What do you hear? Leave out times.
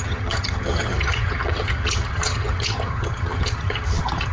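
Close-miked chewing of soft dumplings in a thick sauce.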